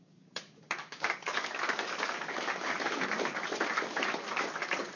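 Small audience applauding, starting about a second in.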